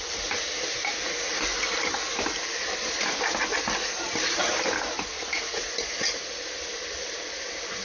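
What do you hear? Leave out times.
Pieces of mutton sizzling in hot oil in a pot while a spoon stirs and scrapes them, with many quick clicks and scrapes against the pot.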